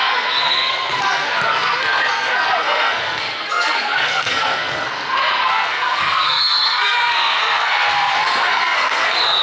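Indoor volleyball rally in a large hall. The ball is struck sharply a few times and sneakers squeak on the court, under a steady din of players calling and spectators shouting.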